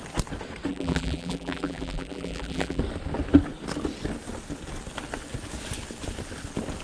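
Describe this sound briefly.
Mountain bike ridden over a leaf-covered forest trail with roots: tyres rolling and the bike rattling, close on the bike's camera.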